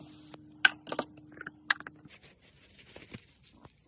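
A few sharp clicks and taps as small copper earring blanks are handled, over a steady low hum that stops about two seconds in.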